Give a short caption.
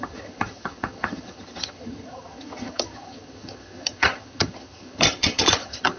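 Pen scratching and tapping on paper as an answer is written down.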